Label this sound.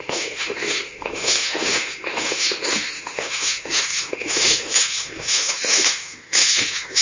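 footsteps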